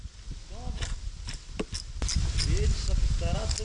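Low rumbling handling noise and scattered sharp clicks from a spinning rod and reel as a hooked fish is played in, with a few brief low voices.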